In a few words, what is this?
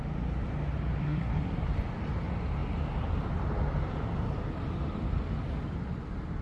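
traffic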